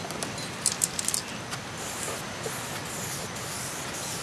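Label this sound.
spray can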